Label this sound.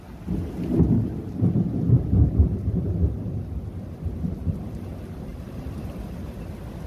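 thunderstorm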